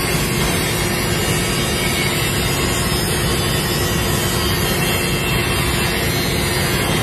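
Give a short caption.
High-speed spindles of a KMT RoboTrim six-axis robotic trim router running as the robots trim parts with small cutting discs and router bits. It is a steady machine noise with a continuous tone running through it.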